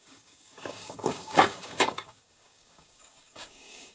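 Handling noise of a chainsaw crankcase and its parts on a workbench: about a second and a half of scraping and rattling, with a few sharp clicks, the last about two seconds in.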